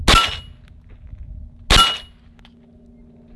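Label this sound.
rifle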